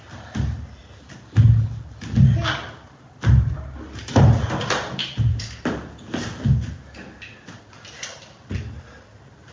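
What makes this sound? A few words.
dumbbell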